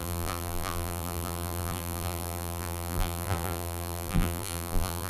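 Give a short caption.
Computer keyboard keystrokes: scattered, irregular key presses.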